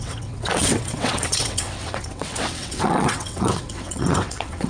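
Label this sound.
dog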